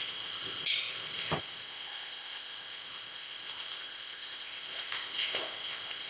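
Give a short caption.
Stuffed bread buns (bánh bao) deep-frying in a small saucepan of hot oil: a steady sizzle of bubbling oil.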